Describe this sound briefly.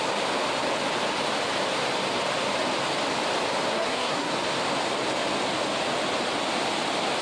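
Horsetail Falls, a tall ribbon waterfall, pouring into its plunge pool: a steady, unbroken rush of falling water.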